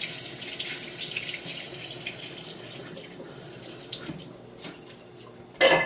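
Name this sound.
water tap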